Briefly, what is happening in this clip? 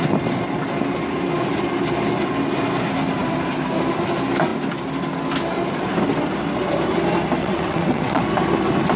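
1942 Dodge WC21 weapons carrier's flathead straight-six engine running steadily under load as the truck drives slowly over rough ground, with the body rattling.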